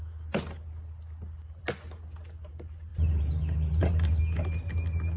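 Two sharp cracks a little over a second apart as pieces of a C5 Corvette's plastic dashboard are snapped off by hand along the saw cuts. A louder low steady rumble comes in just past halfway.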